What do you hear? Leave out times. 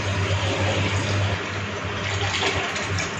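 Milk being poured from a large jug into a cooking pot.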